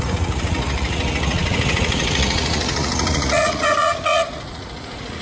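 A vehicle horn honks three short times in quick succession a little past halfway, over steady city street-traffic noise.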